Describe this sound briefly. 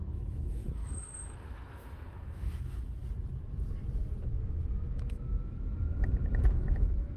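A car driving, heard from inside the cabin: a steady low rumble of engine and road noise, with a faint tone slowly rising and falling.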